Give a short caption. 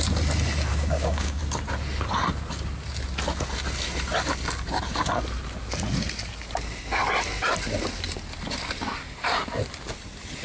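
A dog rolling and wriggling on its back in dry grass, twigs and leaves: irregular rustling and crackling of the dry ground cover under its body, in short bursts.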